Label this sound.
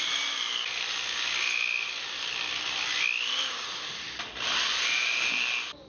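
rotary tool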